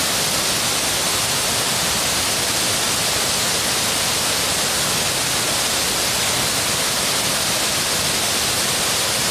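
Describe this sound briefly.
Waterfall's falling water rushing steadily, an even hissing wash of noise with little bass.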